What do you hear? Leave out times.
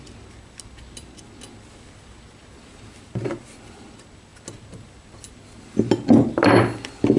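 Small hammer tapping a small steel part held on a nut against a steel anvil block: a few scattered clicks and knocks.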